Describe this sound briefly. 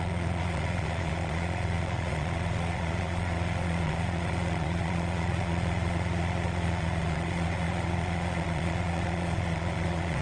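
Cessna 172's piston engine and propeller running steadily in cruise flight, heard from a camera mounted outside the cabin under the wing.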